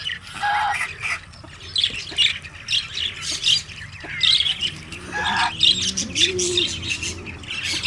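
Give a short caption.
Birds chirping and squawking over and over, with a few low drawn-out sounds now and then.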